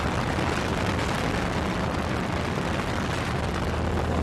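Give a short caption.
Steady drone of a light aircraft's engine and propeller heard from inside the cabin.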